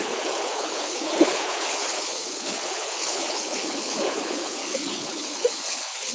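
Shallow river chute rushing and splashing steadily around a drifting inflatable raft, with three short sharp knocks, the loudest about a second in.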